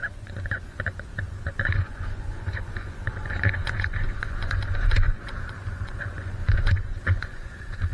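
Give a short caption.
Skis hissing through deep powder snow on a freeride descent, with wind rumbling on the microphone.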